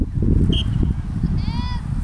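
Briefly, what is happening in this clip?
Wind buffeting the phone's microphone, a dense low rumble.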